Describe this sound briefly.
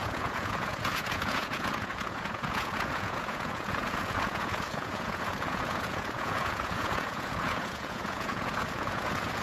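Express passenger train coach running at high speed, heard at an open door or window: a steady rush of wind and wheels rolling on the rails, with a few sharper clacks along the way.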